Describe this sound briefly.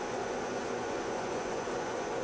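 1989 YCM Supermax TC-2 CNC lathe running under power, its 10 HP spindle drive giving a steady whine of several tones with a faint high whistle above.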